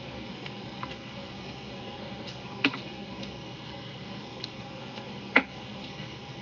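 Eating at a table by hand: two sharp clicks about two and a half seconds apart, the second louder, with a few faint ticks between, over a steady background hum.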